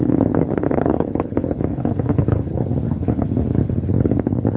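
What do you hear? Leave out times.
Atlas V 551 rocket, its five solid rocket motors burning, heard from miles away as a loud steady rumble full of rapid crackling.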